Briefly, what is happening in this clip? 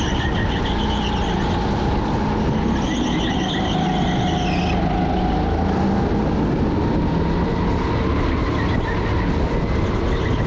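Racing car engine running hard through a session, with its pitch drifting up and down.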